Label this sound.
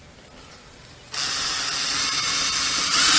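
power drill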